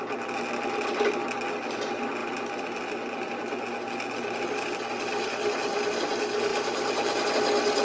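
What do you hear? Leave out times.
A drill press runs a carbide bit, drilling into thin worn metal.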